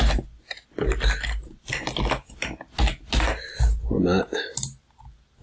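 Typing on a computer keyboard: irregular runs of keystrokes with short pauses, a few keys struck harder than the rest.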